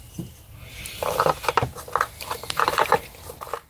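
Plastic oil filler cap being fitted back onto the engine's filler neck and twisted shut after fresh oil is poured in: a cluster of short clicks and scrapes, mostly between about one and three seconds in.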